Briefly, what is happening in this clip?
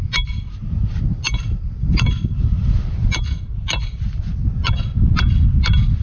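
Hammer striking a steel trap stake to drive it into the ground.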